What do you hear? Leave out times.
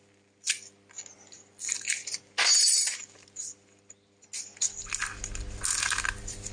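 A plastic pry tool clicking and scraping under a smartphone battery as it is worked off its adhesive.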